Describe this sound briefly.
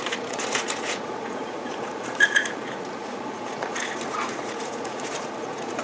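A saucepan of water boiling steadily on the stove.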